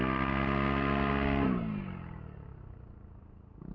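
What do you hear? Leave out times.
Aprilia SR GT 125 scooter's single-cylinder four-stroke engine, running through an aftermarket carbon slip-on exhaust with the dB killer fitted, accelerating and passing by again and again.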